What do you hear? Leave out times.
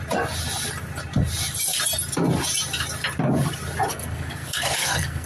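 Scrap metal being unloaded from a van and thrown onto a scrap pile: repeated irregular clanks, clatters and crashes of metal hitting metal, over a steady low engine hum.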